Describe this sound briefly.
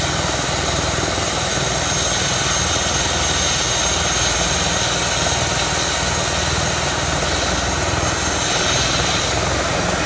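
Airbus H145 rescue helicopter running on the ground ahead of take-off: the steady whine of its twin turboshaft engines over the rush of the rotors.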